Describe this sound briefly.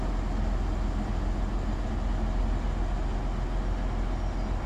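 CrossCountry Class 43 HST (InterCity 125) running past the platform.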